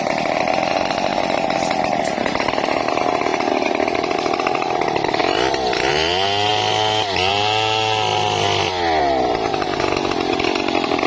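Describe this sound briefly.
Stihl two-stroke chainsaw running.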